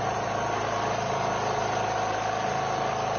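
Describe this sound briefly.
Richpeace automatic template sewing machine running steadily at speed, stitching, with a steady hum and a held mid-pitched whine.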